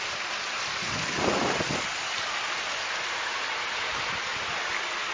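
Water from a boulder waterfall splashing steadily into a swimming pool, a constant rushing hiss that swells briefly about a second in.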